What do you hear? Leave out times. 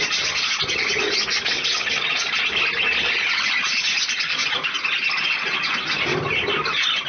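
A flock of budgerigars chattering and squawking, many birds calling at once in a dense, unbroken warble.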